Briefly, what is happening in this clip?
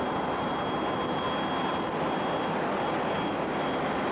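Steady machinery drone of a car ferry's funnel and deck ventilators heard on the open upper deck, a constant noise with a few faint steady whining tones.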